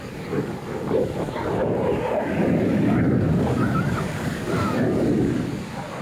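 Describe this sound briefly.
Ocean surf breaking on a beach, with wind buffeting the microphone.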